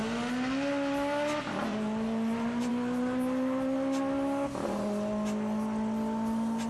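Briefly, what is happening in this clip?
Turbocharged front-wheel-drive drag car accelerating flat out down the strip.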